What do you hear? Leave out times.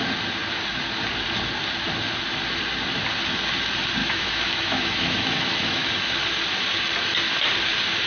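Onion sizzling in hot oil in a frying pan as it is stirred with a silicone spatula, a steady frying hiss.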